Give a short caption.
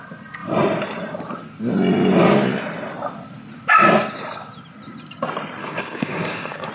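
Cattle at a plastic feed tub: irregular snuffling and shuffling noises.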